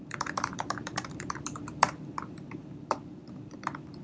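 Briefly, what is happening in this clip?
Typing on a computer keyboard.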